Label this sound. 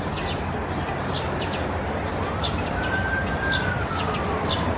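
siren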